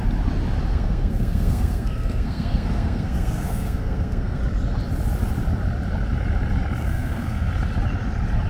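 Outdoor city ambience: a steady low rumble with a faint hiss that swells a little around the middle.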